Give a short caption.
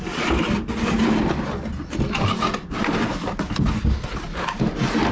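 Cardboard box being opened and unpacked by hand: irregular scrapes, rustles and bumps of cardboard flaps and packing material.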